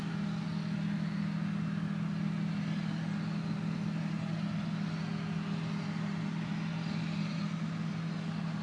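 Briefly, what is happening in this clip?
John Deere combine harvester running steadily under load while harvesting wheat: a constant low engine and threshing-machinery drone with a strong hum.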